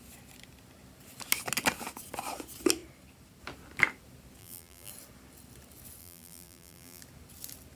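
Plastic lid of a strawberry-shaped container being worked off, a quick run of clicks and scrapes lasting about a second and a half, followed by two sharper single clicks.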